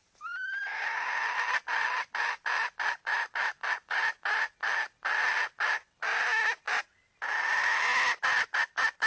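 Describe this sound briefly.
Junglefowl hen in breeding condition calling for a cock: a few faint quick clucks.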